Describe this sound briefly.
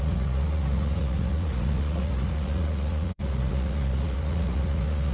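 Outboard motor running steadily, driving a small boat at speed, with a low even hum over the rush of the wake.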